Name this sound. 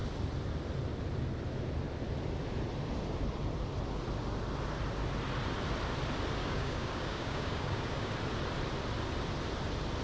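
ocean waves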